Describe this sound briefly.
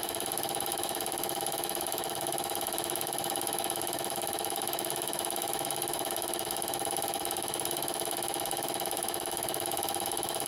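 Steady mechanical whir and hum of an 8mm film projector running.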